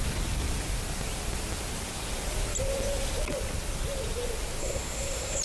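Wind buffeting the nest camera's microphone, a steady rumbling hiss. Over it, from about halfway, a faint low wavering tone repeats in short arcs, with a few faint high bird chirps and a single short click.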